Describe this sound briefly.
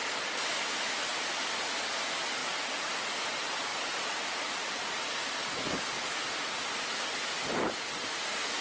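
Atlantic surf breaking on a sandy beach, a steady rushing wash, with wind buffeting the microphone in a few short gusts.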